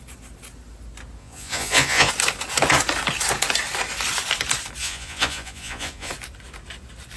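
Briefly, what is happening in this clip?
Paper banknotes rustling and crinkling as they are handled and slipped into a budget binder's envelope page.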